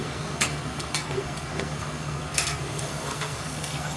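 Pork offal (horumon) frying on a flat iron griddle, with a faint sizzle over a steady low hum, broken by a few sharp clicks of utensils and dishes.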